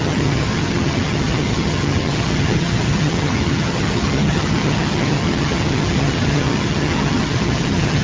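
Whitewater rapids rushing and churning through a concrete channel: a steady roar of turbulent water with a heavy low rumble.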